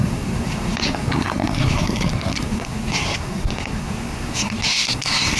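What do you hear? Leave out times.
Domestic cat purring steadily, up close.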